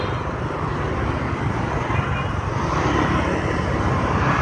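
Steady street traffic noise, engines and tyres running, slowly getting louder.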